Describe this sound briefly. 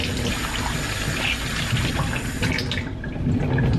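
Kitchen faucet running into ice cube trays in a steel sink, water splashing as it fills the cube wells.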